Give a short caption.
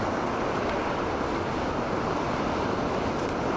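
Waterfall rushing steadily.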